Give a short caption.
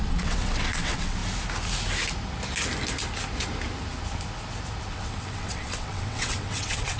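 Irregular light clicks and rustles of trading cards being handled and sorted.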